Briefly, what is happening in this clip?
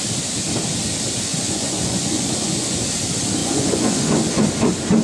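W.G. Bagnall saddle-tank steam locomotive heard from its cab side.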